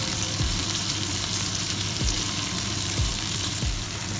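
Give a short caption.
A ribeye steak and vegetables sizzling in hot fat on a ridged grill pan.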